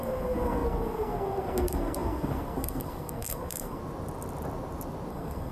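Fukuoka City Subway train running, heard from inside the car: a steady rumble of wheels on rail under a motor whine that glides down in pitch over the first two seconds as the train slows, with a few sharp clicks about two and three and a half seconds in.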